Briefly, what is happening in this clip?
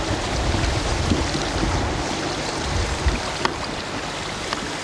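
Steady rush of a shallow, fast river running white over rapids.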